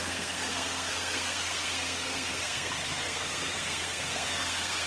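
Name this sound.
noise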